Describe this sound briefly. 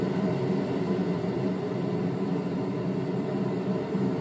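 A steady droning rumble with a low hum running under it, unbroken and even in level.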